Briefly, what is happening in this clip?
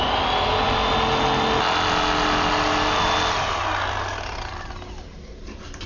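Corded electric fillet knife running in bursts while filleting fish.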